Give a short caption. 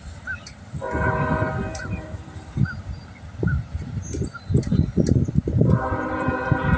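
A train horn sounding two long blasts.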